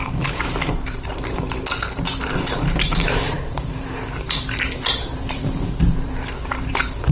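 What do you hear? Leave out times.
Close-miked eating of ramen noodles: wet chewing, slurping and many small mouth smacks and clicks.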